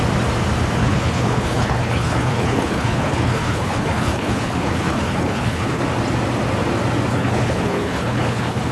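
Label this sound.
hum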